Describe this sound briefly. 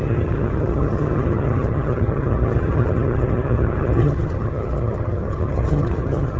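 Steady low road and engine rumble of a car driving, heard from inside the cabin, with a few brief louder bumps along the way.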